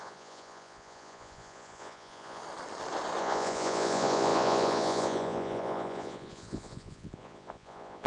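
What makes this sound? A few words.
smoke bomb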